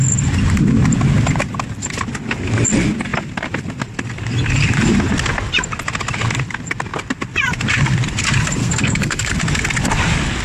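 A metal putty-knife scraper scraping and chipping old paint off a plastic motorcycle side cover, with irregular scratchy scrapes and sharp clicks as flakes break away. The old paint comes off easily because it was poorly bonded.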